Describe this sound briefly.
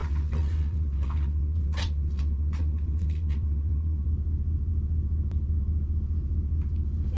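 Chevy truck's engine idling with a steady low rumble.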